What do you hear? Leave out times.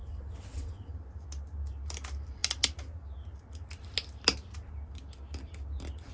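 Flint Ridge flint being pressure flaked.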